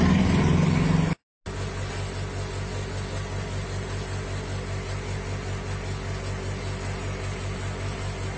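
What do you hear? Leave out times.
Steady low mechanical hum with a regular throb, like an engine idling.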